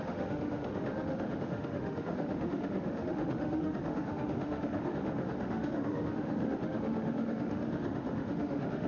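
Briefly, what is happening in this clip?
Roller coaster train being hauled up a tall lift hill by the lift chain: a steady mechanical clatter and rattle with a low hum.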